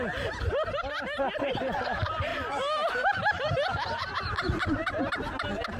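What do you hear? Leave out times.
A group of people laughing loudly, many voices overlapping.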